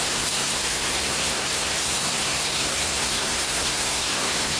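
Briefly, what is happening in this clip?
Heavy downpour of rain falling steadily on a waterlogged yard and paving, an even hiss with no let-up.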